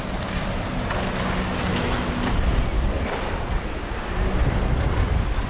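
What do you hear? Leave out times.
Wind buffeting the microphone with a heavy low rumble over the steady wash of surf and waves at an inlet, with a boat's engine faintly underneath.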